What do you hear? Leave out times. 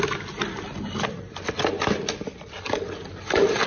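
A bagged set of plastic sand toys being handled: irregular crinkling and rustling of the plastic mesh net bag, with clicks and light knocks of the hard plastic pieces against each other.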